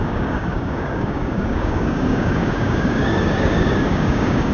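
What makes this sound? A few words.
wind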